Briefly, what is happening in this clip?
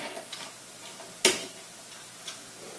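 A cat's claws clicking and scrabbling on a ceramic tile floor as it pounces and rolls after a laser dot.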